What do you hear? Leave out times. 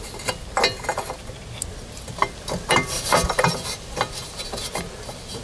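Scattered light clicks and knocks of metal parts and hand tools being handled while fitting a motorcycle exhaust.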